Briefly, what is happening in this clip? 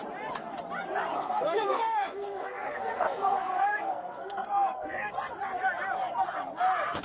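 Crowd of protesters shouting at close range, many voices at once, recorded on a police body-worn camera's microphone.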